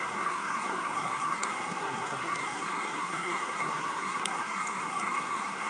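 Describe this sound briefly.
A steady, unchanging mechanical hum heard underwater through the camera housing, with a few faint sharp ticks.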